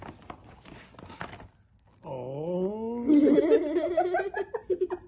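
Rustling and crackling of a paper gift bag and its wrapping as a present is pulled out, then, about two seconds in, a person's long rising exclamation that breaks into laughter.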